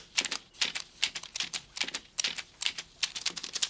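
A quick, irregular series of sharp clicks and snips, a few a second, from a small handheld office tool working the paper of a notepad on a desk.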